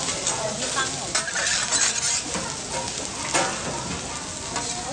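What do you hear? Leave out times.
Food sizzling on a teppanyaki griddle, a steady frying hiss, with irregular sharp clicks and scrapes of metal spatulas working the food on the hot plate.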